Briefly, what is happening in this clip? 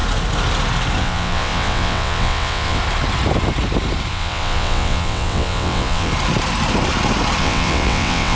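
Isuzu NPR HD's 6.0 L Vortec gasoline V8 idling steadily, heard up close with the cab tilted forward.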